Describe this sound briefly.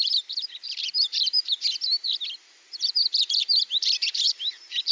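Songbird singing.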